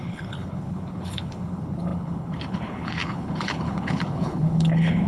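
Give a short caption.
Plastic screw cap of a grape soda bottle being twisted and worked by hand.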